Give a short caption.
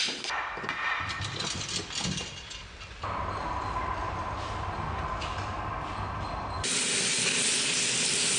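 Breaking an aluminium casting out of its crumbling mould.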